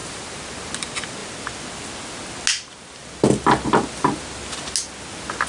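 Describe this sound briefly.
Scattered metallic clicks and clacks of a Ruger LCP pocket pistol being taken apart by hand, with its slide coming off and being set down on the table.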